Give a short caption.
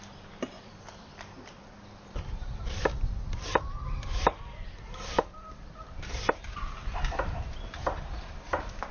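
Kitchen knife slicing tomatoes on a wooden cutting board: irregular sharp knocks as the blade strikes the board.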